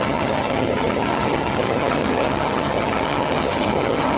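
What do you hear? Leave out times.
A long coal train's wagons rolling past on a curve, with a steady wheel rumble and clatter. High wheel squeals come and go.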